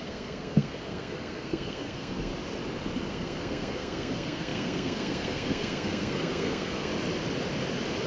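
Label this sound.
stream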